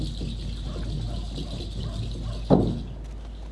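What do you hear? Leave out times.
Light rattling and clinking of the flagpole's halyard and clips as the flag is readied for raising.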